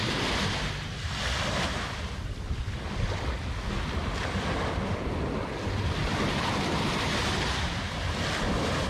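Small waves washing up onto a sandy beach, each swelling and fading in a hiss, with a sharper wash about eight and a half seconds in. Wind rumbles on the microphone throughout.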